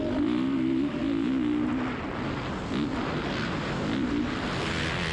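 Motocross bike engine running at high revs, its pitch rising and falling with the throttle, heard up close from a camera mounted on the racing bike or rider.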